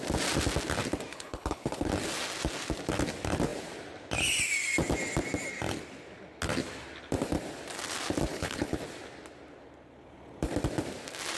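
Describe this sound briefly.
Fireworks going off in rapid succession: dense crackling and popping from bursting stars and spark fountains, with stretches of steady hiss.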